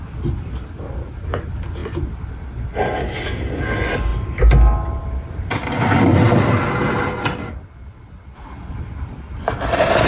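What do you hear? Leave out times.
Small plastic resin pellets being scooped and poured into a glass, a rattling hiss heard in two long stretches, after scraping and a thump from clamping the mold in the machine's vise.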